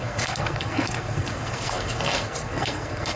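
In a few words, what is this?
kitten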